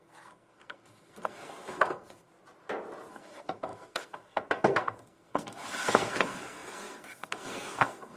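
A Liebert GXT3 UPS tower being turned around on a wooden workbench: its case scraping and knocking against the bench top in a series of irregular scrapes with a few sharper knocks.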